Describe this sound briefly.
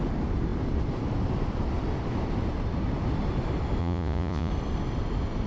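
Aprilia Tuono V4 1100 motorcycle's V4 engine running steadily while the bike is ridden, with the rush of riding noise.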